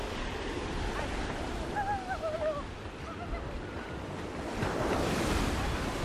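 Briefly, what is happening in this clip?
Small waves breaking and washing up on a sandy beach: steady surf.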